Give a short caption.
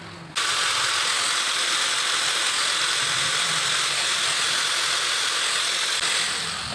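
Small hand-held angle grinder running.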